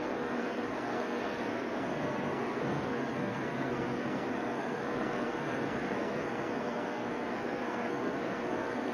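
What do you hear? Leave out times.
Heavy thunderstorm downpour: rain pouring down with high wind, a loud, steady, even hiss with no thunderclap.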